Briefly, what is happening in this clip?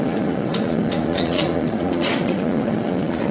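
Scattered light metal clinks of blacksmith's tongs and an iron workpiece being handled, over a steady low machine hum.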